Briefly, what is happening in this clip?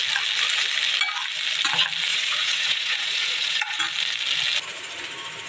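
Cut okra sizzling in a steel pan while a spatula stirs it, clinking and scraping against the metal.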